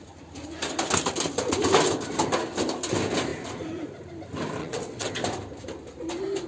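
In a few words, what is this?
pigeon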